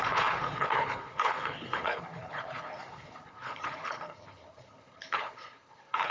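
Small items clattering and clicking in a plastic box as they are handled, busiest in the first second or so, then a few separate clicks, two sharp ones near the end.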